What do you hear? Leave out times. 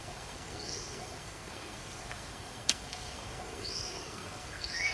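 Forest birdsong.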